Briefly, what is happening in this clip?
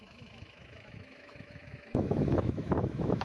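Wind buffeting the phone's microphone.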